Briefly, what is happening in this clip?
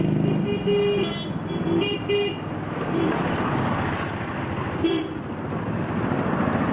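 Passing road traffic.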